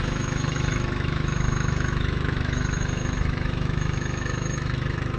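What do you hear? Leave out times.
A steady low motor hum under a constant high hiss.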